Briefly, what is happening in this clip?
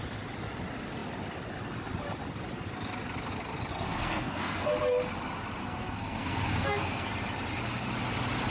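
Diesel engine and road noise of city traffic around a Scania multi-axle coach, steady throughout. Short vehicle horn toots cut in a few times.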